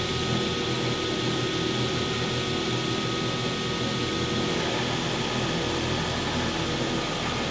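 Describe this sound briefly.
Belt grinder running with a 36-grit belt as a hardened, heat-treated steel knife blade is ground against it.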